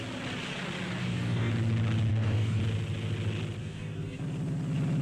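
Several propeller aircraft droning overhead, their engines making a low steady hum that swells to a peak about two seconds in and then eases off, heard on an old 1930s film soundtrack.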